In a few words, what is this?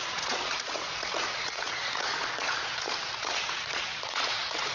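clapping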